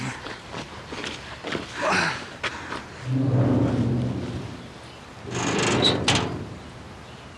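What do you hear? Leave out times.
A teenage boy's effort noises, grunts and groans, as he struggles to walk on a leg that won't lift.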